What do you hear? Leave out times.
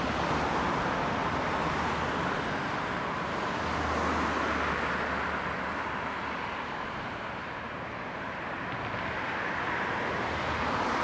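Steady road traffic noise from vehicles passing on the road deck, swelling and easing as cars and trucks go by, with a low rumble underneath.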